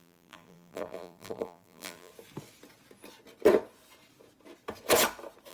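Metal gear plate being fitted back into a streetlight luminaire's metal housing: a run of scrapes and knocks of metal on metal. The loudest knock comes about three and a half seconds in and another a little after five.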